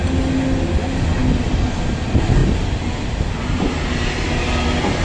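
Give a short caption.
A long-reach excavator's diesel engine and hydraulics running steadily under work.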